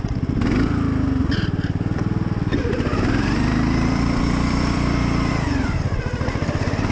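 Engine-swapped Poulan riding lawn mower's engine running under load as it drives through snow. The revs climb about three seconds in, hold steady, then drop back about six seconds in.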